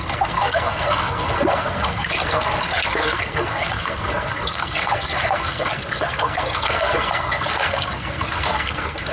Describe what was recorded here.
I placed mics under the bridge to avoid s strong wind